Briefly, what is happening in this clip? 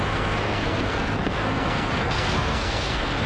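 Yamaha Y15ZR's single-cylinder four-stroke engine, tuned up but on its standard exhaust, running hard as the motorcycle accelerates at speed, with wind rushing over the microphone.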